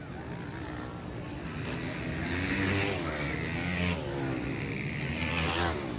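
Motocross dirt bike engines revving hard as riders race around the track. The engine pitch rises and falls again and again, loudest about two and a half, three and a half and five and a half seconds in.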